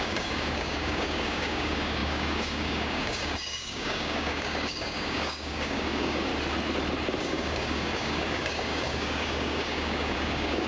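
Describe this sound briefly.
25K passenger coaches of a departing train rolling past a station platform, with a steady rumble of wheels on rail and a constant low hum. Brief high wheel squeals come several times.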